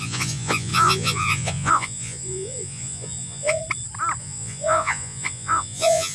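White-breasted waterhen calling: a run of short, harsh, repeated notes, about two a second, higher notes alternating with lower ones, with a pause of about a second near the middle.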